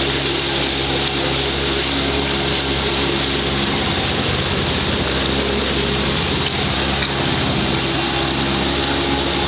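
Outboard motor of an inflatable rescue boat running steadily with the boat under way; its low engine note wavers and shifts for a few seconds in the middle.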